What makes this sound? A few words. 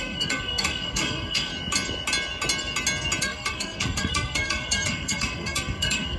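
crossing bell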